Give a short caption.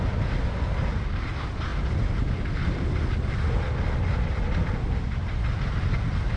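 Steady rushing rumble of wind buffeting a helmet-mounted GoPro's microphone, mixed with the hiss and scrape of skis running over snow.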